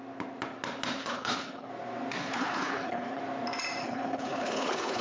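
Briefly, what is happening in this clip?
A quick series of sharp taps as a centre punch marks a pivot spot in a wooden block.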